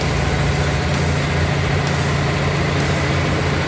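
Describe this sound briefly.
Kenworth truck's diesel engine running steadily as it pulls a B-double loaded with about 40 tonnes of woodchips, with steady road noise.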